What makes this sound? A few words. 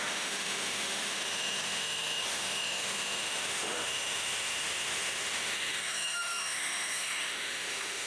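mitre saw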